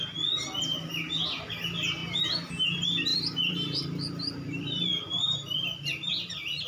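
Caged songbirds singing a busy stream of quick, high chirps and warbling phrases, one after another without pause, over a low steady hum.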